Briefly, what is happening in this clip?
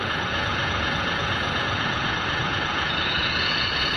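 Radio-controlled model heavy-haul tractor unit running with a steady mechanical hum and high whine.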